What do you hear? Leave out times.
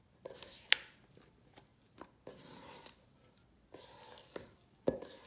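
Wet, high-hydration sourdough dough being kneaded and folded by hand in a stainless steel bowl: irregular sticky tearing and squishing, with a few sharp clicks against the metal bowl.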